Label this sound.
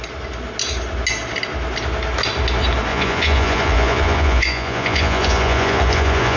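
metal tapping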